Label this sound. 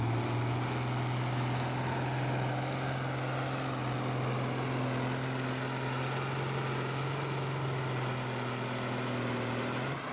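tractor engine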